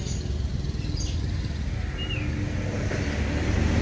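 Outdoor background: a steady low rumble, with a single short bird chirp about two seconds in.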